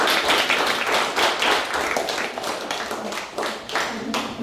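Audience applauding, the dense clapping thinning out to a few scattered claps near the end.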